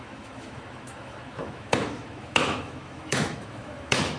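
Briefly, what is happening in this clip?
Meat cleavers chopping through beef ribs on wooden stump blocks.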